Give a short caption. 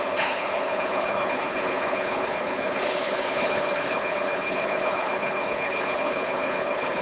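Three-deck automatic single-needle quilting machine and its conveyors running.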